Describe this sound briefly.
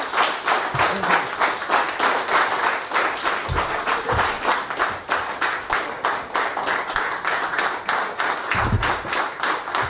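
A roomful of people applauding as a tribute to a dead union leader, in place of a minute of silence.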